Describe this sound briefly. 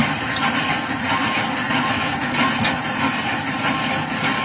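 A lever-handled hand water pump being worked: irregular clanks and knocks from the handle and mechanism over a steady rushing noise.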